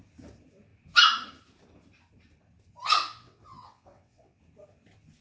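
Mini Goldendoodle puppy barking twice, short high-pitched barks about two seconds apart, the first the louder.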